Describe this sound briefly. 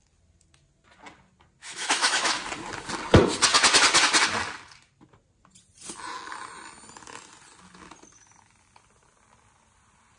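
Balloons filled with glitter being cut open with scissors and emptied onto slime in a glass bowl: sharp snips and rubbery crackling.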